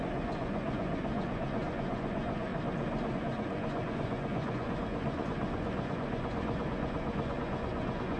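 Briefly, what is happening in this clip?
GMC General tanker truck's diesel engine on a cold start.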